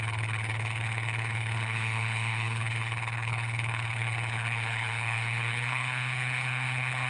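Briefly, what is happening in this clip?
Electric motor and propeller of a FunCub RC plane, heard from a camera on board.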